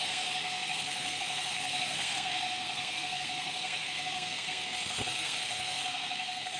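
Band sawmill running with a steady whine while its blade saws lengthwise through a small log, with a hiss of cutting that comes and goes. A few low knocks in the second half, the loudest two close together near the end.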